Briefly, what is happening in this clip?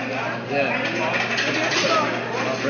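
Indistinct chatter of several voices with general fast-food counter noise, over a steady low hum.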